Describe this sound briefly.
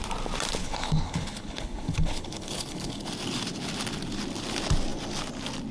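Dry oak leaf litter crackling and rustling as a hand works through it to pick morel mushrooms.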